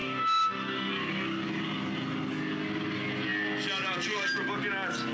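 Live rock band's amplified electric guitars and bass holding a steady, droning chord at full volume, with a short loud hit about half a second in. Voices shouting over the drone from about three and a half seconds in.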